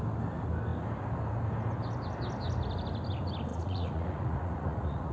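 A bird's rapid series of short, high chirps, about two seconds long, midway through, over a steady low background hum.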